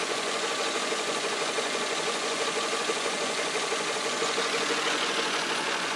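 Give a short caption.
2000 Mazda 626's 2.5-litre DOHC V6 engine idling steadily.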